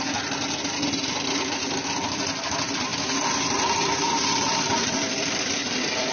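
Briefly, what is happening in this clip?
Unit-type adhesive-tape printing machine running: a steady mechanical hum under an even whirring hiss from the turning rollers and printing units.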